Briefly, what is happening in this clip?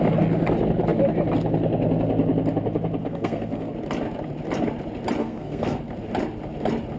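An engine running steadily at a low pitch.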